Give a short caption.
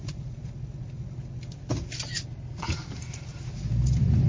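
Low, steady engine and road rumble of a car heard from inside its cabin while driving slowly.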